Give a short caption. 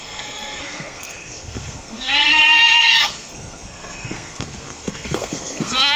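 Goats bleating.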